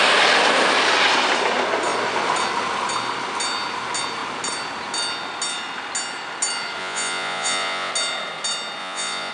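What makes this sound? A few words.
level crossing bell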